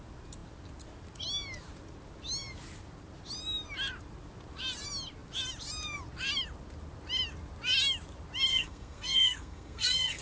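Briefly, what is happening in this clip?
Very young orphaned kittens mewing.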